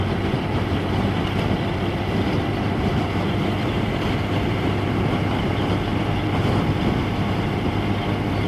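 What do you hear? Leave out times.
Yamaha motorcycle cruising at a steady speed, heard from on board: an even engine drone under a rush of wind and road noise.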